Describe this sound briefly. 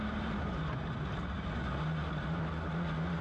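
QRC 250 intermediate outlaw kart's engine at racing speed, heard onboard.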